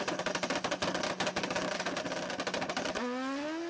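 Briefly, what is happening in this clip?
Turbocharged drag-racing snowmobile engine holding steady revs.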